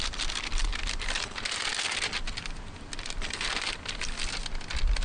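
Crinkling plastic packaging of an MRE being handled and opened, a dense crackle with two louder rustling bursts, about two seconds in and again near four seconds.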